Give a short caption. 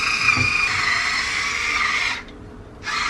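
Cordless electric wine opener's motor whirring steadily as it winds the corkscrew into a wine bottle's cork and draws it out.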